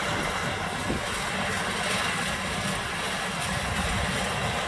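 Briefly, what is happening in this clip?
Kubota DC70 rice combine harvester running steadily as it cuts and threshes rice, its diesel engine and machinery making a continuous drone.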